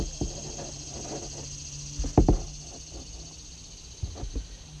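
Kayak paddle knocking against the plastic kayak hull during paddling: two knocks near the start, the loudest double knock about halfway, and a few more near the end, with paddle water splashing between.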